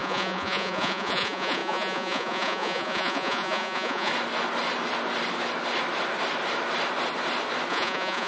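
Vertical lift bridge's hoisting machinery running as the road span rises: a loud, steady mechanical rumble with a faint regular clacking, and a low steady hum joining about three and a half seconds in.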